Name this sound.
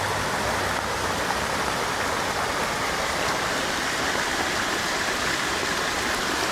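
sewer overflow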